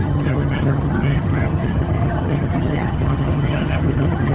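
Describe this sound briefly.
Monorail train running, heard from inside the cabin as a steady low rumble, with passengers' voices chattering over it.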